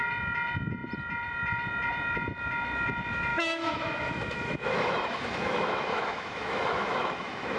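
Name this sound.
train horn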